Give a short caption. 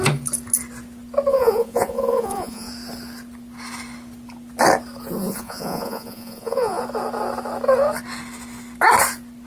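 Shih tzu making growly, alien-sounding vocalisations in several wavering bouts, begging for a treat. A few sharp knocks come between the bouts.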